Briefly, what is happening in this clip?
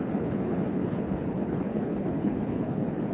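Kawasaki Vulcan S 650 motorcycle cruising at a steady highway speed: its parallel-twin engine running evenly, blended with steady wind and road rush.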